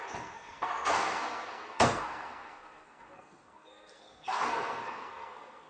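Racquetball rally in an enclosed court: the ball is struck and hits the walls in about four sharp pops, each ringing out in a long echo, the sharpest about two seconds in.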